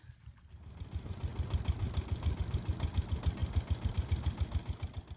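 Long-tail boat engine running in a rapid, even chug, growing louder about a second in and stopping abruptly near the end.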